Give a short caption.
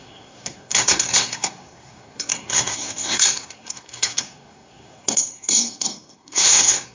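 Bangles clinking and jangling against one another and a stainless steel plate as they are lifted out one at a time on a knitting needle. The clinks come in irregular bursts with short pauses between them.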